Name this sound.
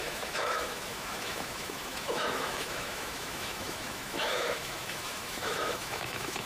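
breathing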